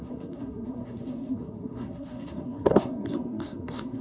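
Light scratching strokes of a nail polish brush drawn across long fingernails, over a steady low hum. A brief louder knock comes a little under three seconds in.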